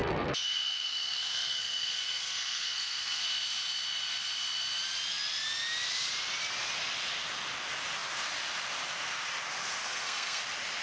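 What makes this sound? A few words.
jet engine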